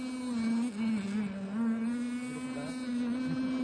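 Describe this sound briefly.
Radio-controlled Seaducer mono-hull boat running flat out, its OS Max 50 SX Hyper two-stroke glow engine (a helicopter engine converted for marine use) giving a steady high-revving whine.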